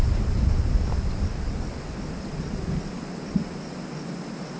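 Insects chirring steadily in a single high band, with a low rumble on the microphone that dies away about two seconds in.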